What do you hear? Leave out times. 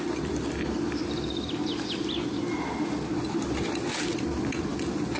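Knife cutting raw tuna fillet into small cubes on a wooden cutting board: scattered light taps and clicks of the blade against the board, over a steady low hum.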